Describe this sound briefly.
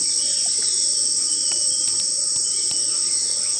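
Steady, high-pitched chorus of rainforest insects, a continuous shrill drone.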